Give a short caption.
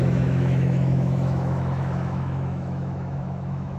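A passing engine.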